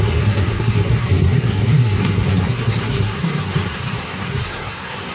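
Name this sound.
wind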